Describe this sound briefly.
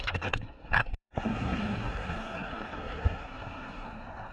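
Underwater sound at a few metres' depth.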